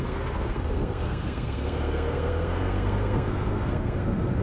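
Honda ADV scooter's single-cylinder engine running under way, with steady wind rush over the microphone.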